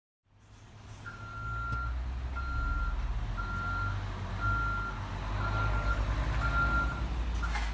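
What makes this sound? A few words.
reversing alarm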